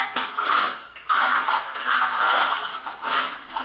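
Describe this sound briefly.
Rummaging through a kitchen utensil drawer in search of a potato masher: irregular bursts of rattling and clattering with short pauses.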